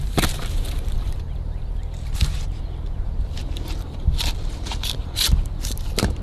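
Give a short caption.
Knife blade scraping and shaving the tough outer fibrous layer off a fresh yucca flower stalk: rapid crisp scraping strokes with sharp cracks as fibres split away.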